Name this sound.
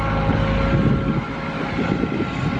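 train horn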